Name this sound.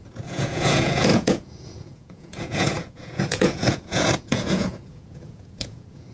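knife cutting tape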